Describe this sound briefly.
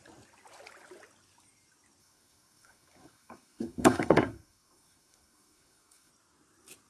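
Shallow river water sloshing and trickling as a hand sieve net is swept through it and lifted out.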